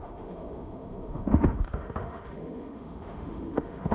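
Wind rumbling on a handheld camera's microphone, with a louder burst of rumble about a second in and two short knocks near the end.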